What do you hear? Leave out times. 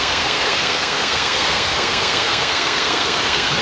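Small waterfall pouring over rock slabs into a plunge pool: a steady rush of water.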